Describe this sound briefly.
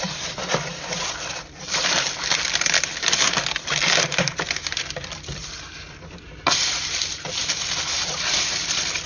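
A cardboard mailing box being torn open by hand.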